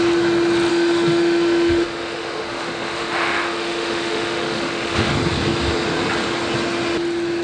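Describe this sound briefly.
Ridgid shop-vac running with a steady high hum as its hose nozzle sucks up dust and debris.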